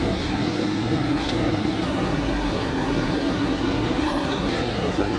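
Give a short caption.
Pass-through hanger-type shot blasting machine running: a loud, steady machine noise with a constant hum.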